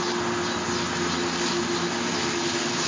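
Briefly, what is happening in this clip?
Steady hiss and sizzle from a wood-fire grill throwing off steam, under a steady buzzing drone.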